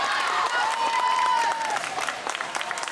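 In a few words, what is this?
crowd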